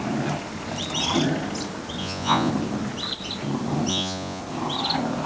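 Two Giant Schnauzers growling in play as they tug over a cloth, with low growls about once a second and short high squeaks in between. A sharp, falling yelp comes about midway.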